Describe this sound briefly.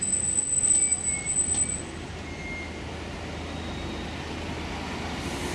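Street traffic.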